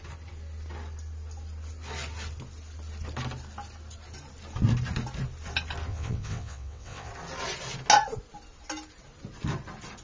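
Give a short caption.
Rottweiler puppies moving about a small metal pan, with scattered clinks and knocks of metal dishes and a few short whimpers, over a low steady rumble of handling noise.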